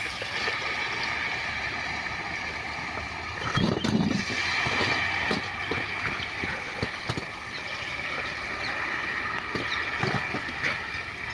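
Hot oil sizzling steadily as wheat-flour pastries deep-fry in a wok, with a few sharp clinks and knocks scattered through, like a wire slotted spoon touching a steel plate.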